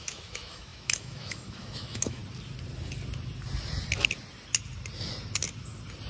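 Firefly V2 balisong trainer being flipped: sharp metallic clicks and clacks as the handles swing and strike the tang pins, coming irregularly a few times every couple of seconds. A low wind rumble runs underneath.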